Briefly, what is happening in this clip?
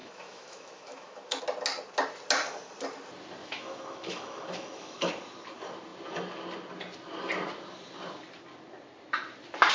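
Steel roller chain clinking and rattling as it is handled and fitted onto a steel lifting mast, with scattered metal clanks.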